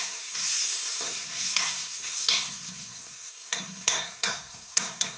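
Chopped onions sizzling in hot ghee in a stainless steel pot while a metal spoon stirs them. In the second half the spoon scrapes and clinks against the pot several times as the sizzle dies down.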